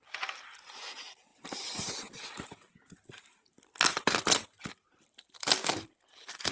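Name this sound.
bubble wrap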